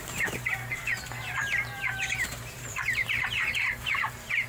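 A flock of about fifty 23-day-old broiler chickens peeping, many short, high, falling cheeps overlapping and growing busier in the second half, over a steady low hum.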